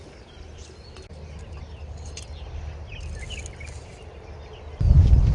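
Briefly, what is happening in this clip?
Small birds chirping in short, high calls over the crackle of a driftwood campfire, with metal tongs clicking as the burning wood is shifted.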